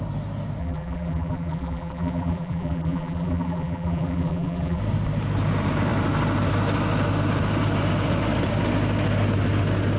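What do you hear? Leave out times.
Small diesel locomotive of a narrow-gauge peat railway running steadily past.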